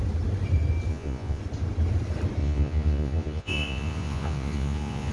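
Steady low rumble of a moving car, road and engine noise heard from inside the cabin, with some wind noise. About three and a half seconds in the sound drops out for a moment, then the same rumble carries on.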